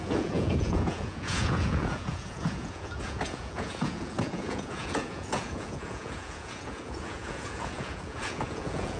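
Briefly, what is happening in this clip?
Passenger excursion train rolling along the track, heard from aboard.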